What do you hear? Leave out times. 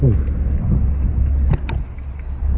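Steady low rumble of wind and road noise on the microphone while riding a bicycle.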